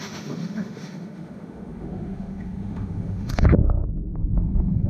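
Wind and water noise on an open boat deck. About three and a half seconds in there is a splash as a camera goes under the water, and then the sound turns to a muffled underwater rumble with scattered small clicks.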